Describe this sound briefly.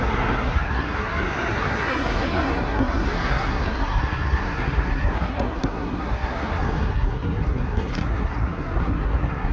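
Boeing CH-47 Chinook tandem-rotor helicopter flying over.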